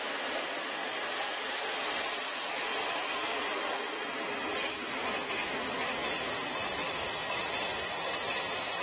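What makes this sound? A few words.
freight train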